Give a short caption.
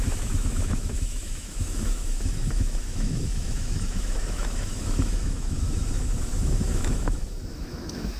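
Mountain bike rolling fast down a dirt trail: tyre rumble and wind buffeting the microphone, with scattered rattles and clicks from the bike over bumps.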